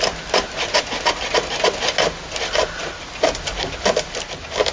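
Air suspension pipe being cut with a small hand saw in short strokes: a run of irregular scraping clicks, several a second.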